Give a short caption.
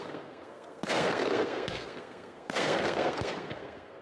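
Fireworks display.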